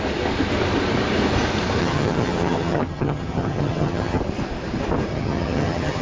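Streetcar running along its tracks: a steady rumble of wheels on rail, with a few sharp clacks over track joints from about three seconds in.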